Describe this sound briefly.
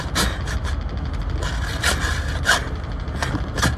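Hacksaw cutting through the hard shell of a large cooked lobster's claw in uneven back-and-forth strokes, with a low steady rumble underneath.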